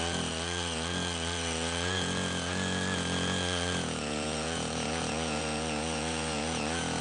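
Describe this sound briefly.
CHING YEE CY80 mini cultivator's small engine running steadily under load as its rotary tines till dry soil, the engine's pitch wavering slightly.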